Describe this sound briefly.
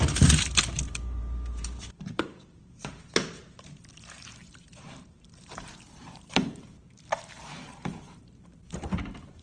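Handling noises from a plastic food container being put into a refrigerator and the fridge door being moved.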